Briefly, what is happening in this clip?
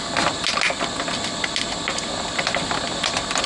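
Scattered clicks and knocks of tools and a circuit board being handled while old capacitors are changed, over a steady faint hiss.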